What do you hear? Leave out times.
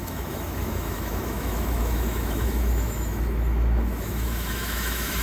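Hydrogen gas flame burning in the firebox under a small model steam engine's boiler.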